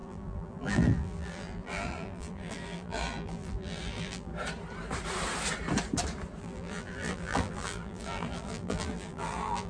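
Dull thuds and knocks of dumbbells and a body landing on an exercise mat during burpees, the loudest about a second in and lighter ones near the middle, with hard breathing between.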